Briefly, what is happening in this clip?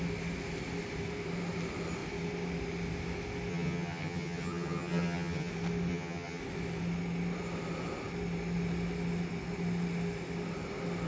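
A DC TIG welding arc from an Everlast Powertig 250EX burning steadily at about 175 amps while a bead is run on 304 stainless steel pipe: an even hiss with a steady low hum.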